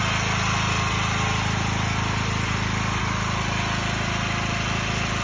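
Portable 10 kW petrol generator's engine running steadily at an even speed.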